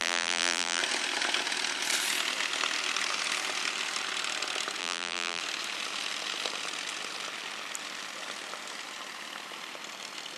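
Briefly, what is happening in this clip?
An Avro Lancaster's four Rolls-Royce Merlin V12 engines running as the bomber taxis along the runway.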